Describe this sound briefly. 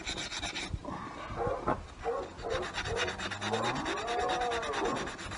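Cloth rubbing in short, irregular strokes over the metal body of a tractor's single-spool rear remote hydraulic valve, cleaning and polishing the sealing surface by hand.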